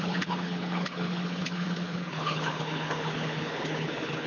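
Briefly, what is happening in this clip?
Steady motor hum over a rush of forced air, typical of the electric air blower that feeds a foundry cupola furnace while molten iron is tapped.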